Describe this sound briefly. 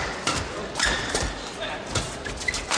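Badminton rackets striking the shuttlecock in a fast doubles rally.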